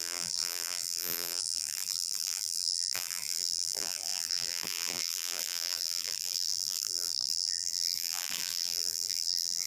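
A steady high-pitched chorus of insects, with irregular rustling and crackling of leaves and brush close by.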